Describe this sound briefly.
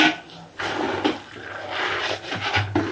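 Gloved hands rubbing and squeezing a crumbly bulgur-and-flour kibbeh mixture in a plastic bowl.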